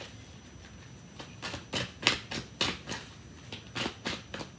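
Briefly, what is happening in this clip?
Tarot cards being shuffled by hand.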